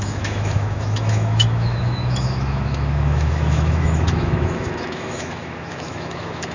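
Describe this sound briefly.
Small metallic clicks and rattles from hands handling hose clamps and fittings around a diesel engine's turbo.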